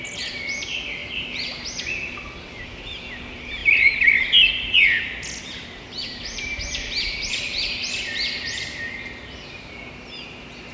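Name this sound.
bird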